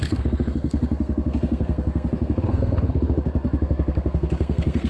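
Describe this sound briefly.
Honda XRE 300 single-cylinder four-stroke engine running steadily under way on a dirt trail.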